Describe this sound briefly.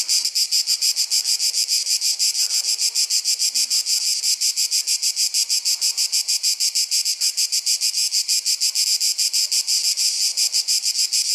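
Dense chorus of summer insects: a loud, high, rapidly pulsing buzz that keeps on without a break.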